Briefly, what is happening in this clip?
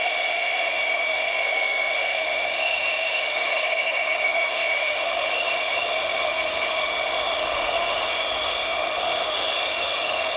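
Antonov An-225's six D-18T turbofan engines running at taxi power as the aircraft rolls along the ground: a loud, steady whine made of several high tones over an even band of engine noise.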